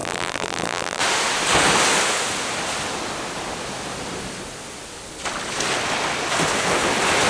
午沙港, Beigan Township - At the beach
Sound wave, In the beach
Zoom H6 +Rode NT4